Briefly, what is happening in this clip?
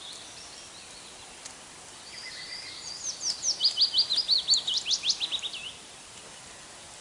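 Songbirds singing in woodland.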